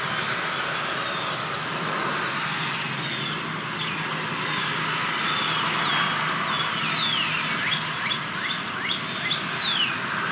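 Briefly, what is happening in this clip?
Dusk outdoor chorus of wild animals: a steady high-pitched trill or whine runs throughout, with many short, quick chirps and calls layered over it.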